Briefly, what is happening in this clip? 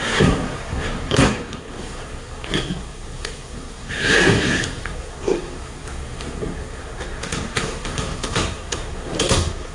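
Screwdriver and snap ring clicking, knocking and scraping on a 4L80E overdrive clutch housing as the ring is worked into its groove by hand, without a spring compressor.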